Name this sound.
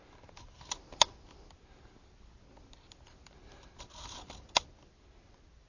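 handling noise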